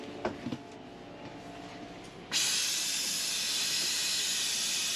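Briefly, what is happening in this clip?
Compressed air hissing out of an open RV bathroom faucet as the water lines are blown out. It comes in three bursts.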